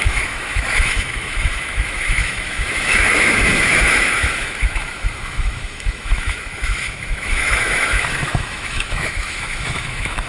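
Shallow surf washing over and around a waterproof action camera held at the water's edge: a rush of foam and water, loudest about three to five seconds in, with frequent low bumps against the camera housing.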